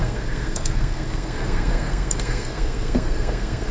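A few faint computer mouse clicks against quiet room tone.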